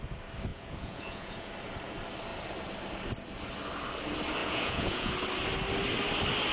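Jet airliner engine noise on an airport apron, a hissing rush that grows louder through the second half with a steady whine coming in near the middle. Wind buffets the microphone in the first second or so.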